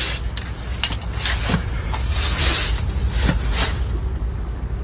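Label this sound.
spray can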